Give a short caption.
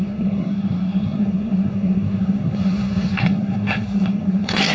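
Steady low hum of a small motor running.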